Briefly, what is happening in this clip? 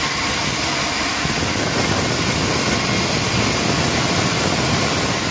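Sawmill machinery running loudly and steadily, with a high-pitched whine over the noise.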